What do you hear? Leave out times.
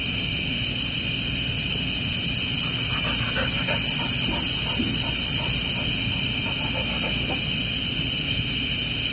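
Night insect chorus.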